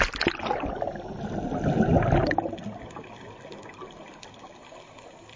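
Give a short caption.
A diver plunging under the surface.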